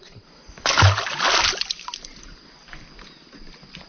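A bass released back into the lake: one sharp splash about a second in, followed by a brief slosh of water that fades away.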